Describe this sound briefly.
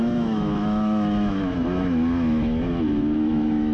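KTM 300 XC two-stroke dirt bike engine running under throttle, its pitch rising and falling as the throttle is worked.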